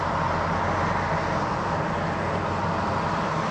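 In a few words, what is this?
boat engine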